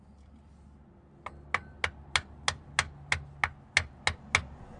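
Hammer tapping a new rear differential seal into place on a 2013 Chevrolet Camaro, striking the old seal laid over it as a driver. Eleven sharp, even taps, about three a second, start about one and a half seconds in.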